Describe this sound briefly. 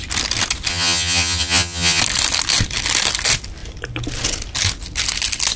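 A bunch of dried flowers, baby's breath and roses, rustled and crushed close to the microphones, giving crisp crackling.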